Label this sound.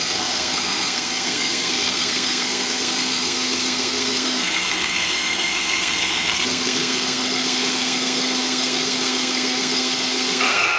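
toy train motor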